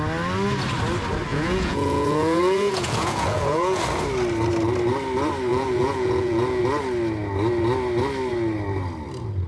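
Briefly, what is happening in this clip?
2003 Polaris RMK 700 snowmobile's two-stroke engine running under way, its pitch rising and falling with the throttle.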